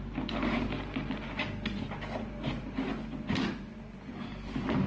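A large rigid cardboard shoe box being handled and turned over in the hands: rubbing and scraping with light knocks, and a louder thump near the end.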